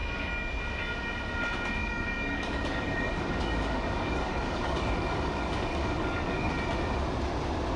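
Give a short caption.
Sacramento Regional Transit CAF light rail train approaching and passing through a street crossing.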